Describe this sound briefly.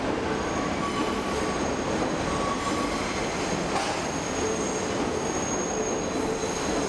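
NYC Subway 6 train rolling through the station without stopping: a steady loud rumble of wheels on rail, with wheel squeal in several high pitches that come and go.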